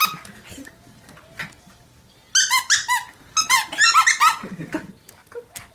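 Squeaker inside a plush dog toy squeaking in two quick runs of short, high squeaks as a toy poodle chomps and tugs on it, about eight to ten squeaks in two seconds midway through.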